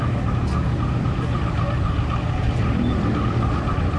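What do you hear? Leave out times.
Diesel locomotive engine running with a steady low hum as the locomotive rolls slowly toward the platform.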